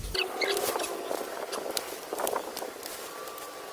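Leaves and twigs of a dense shrub rustling and crackling in irregular bursts as someone pushes into it, with a few faint high chirps about half a second in. A low wind rumble cuts off abruptly just after the start.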